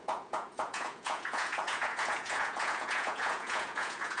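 Audience clapping: a few separate claps at first, thickening after about a second into steady applause that dies away at the very end.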